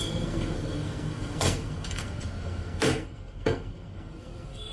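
Large knife chopping through fish on a wooden block: three sharp chops, the last two close together, over a low steady hum.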